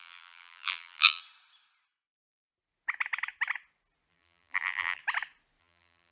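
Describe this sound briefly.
Common moorhen calling.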